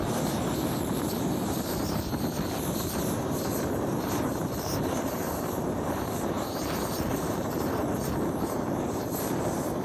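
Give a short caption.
Hand-held gas blowtorch burning steadily, its flame charring a wooden hammer handle (shou-sugi-ban).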